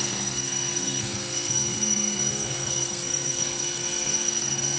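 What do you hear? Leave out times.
Greenworks pressure washer running steadily, with a constant motor whine and the hiss of the high-pressure water jet spraying against a pickup truck's body.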